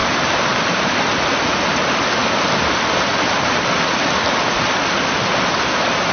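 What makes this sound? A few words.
stream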